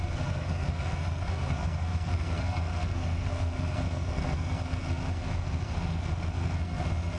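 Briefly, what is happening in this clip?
Kitfox light aircraft's engine and propeller running steadily in flight, a constant low drone with wind rushing over the externally mounted camera.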